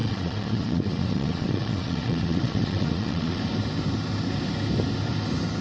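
Combine harvester running steadily while cutting wheat, its engine and threshing machinery a continuous drone, heard along with wind buffeting the microphone.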